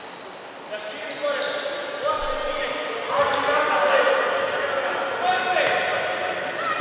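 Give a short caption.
Sound of a youth basketball game in a large hall: players and spectators calling out, and a basketball bouncing on the court.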